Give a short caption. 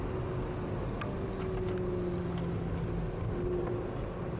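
Mercedes CLS 63 AMG's V8 heard from inside the cabin, running steadily under road noise through a corner.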